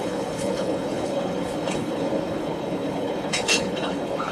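Sharp metal clinks of blacksmith tongs and steel bar knocking against a bench vise, the loudest a quick double clink about three-quarters of the way through, over a steady hum.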